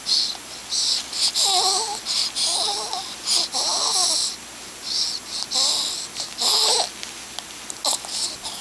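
Newborn baby cooing and grunting in a string of short, breathy sounds, with a few sharper squeaks near the end.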